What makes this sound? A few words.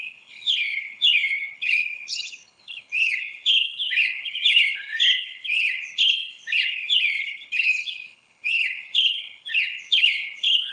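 bird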